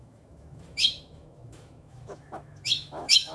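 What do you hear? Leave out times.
Javan myna singing a long, varied chatter.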